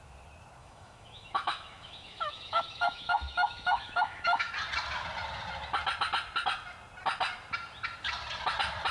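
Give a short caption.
Wild turkey gobblers gobbling hard at dawn. A few separate gobbles come early.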